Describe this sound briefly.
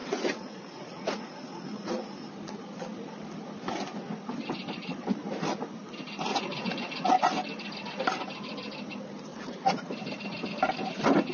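Steel serving spoon clinking and scraping against a pan and a ceramic bowl as kofta curry is ladled out, with soft wet squelches of thick gravy. The clinks are irregular.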